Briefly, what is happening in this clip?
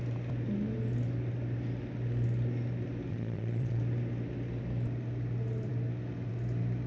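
A steady low mechanical hum over a constant hiss.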